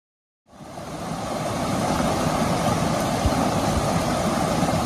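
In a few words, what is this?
stream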